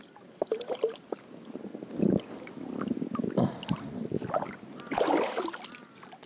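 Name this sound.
water splashing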